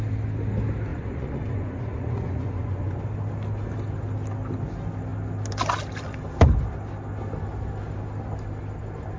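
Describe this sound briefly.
A steady low motor hum.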